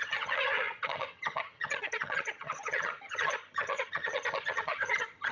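A pack of African wild dogs twittering: a dense chorus of short, high-pitched, bird-like calls overlapping one another, with only brief gaps.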